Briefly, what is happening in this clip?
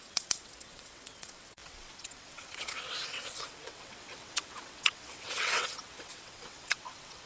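Sharp, scattered crackles of a wood-ember fire beneath a spit-roasted pig head.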